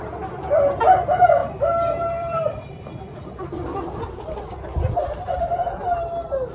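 Young Minh Du cockerels, about 80 days old, crowing twice: a long held call about half a second in and another near the end that drops in pitch as it finishes, over a flock clucking.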